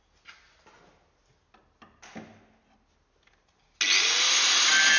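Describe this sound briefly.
Angle grinder cutting car-body sheet metal in two runs.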